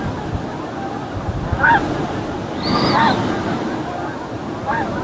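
Several short, faint bird calls a second or two apart, one of them longer and higher-pitched midway through, over a faint outdoor background.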